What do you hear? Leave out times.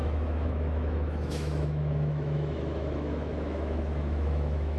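ALCo WDG-3A diesel locomotive idling close by, a loud, steady deep rumble.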